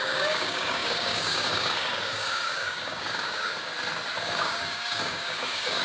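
Electric drill with a whisk mixing paddle running steadily, churning tinted water-based paint in a bucket as the colourant is blended in.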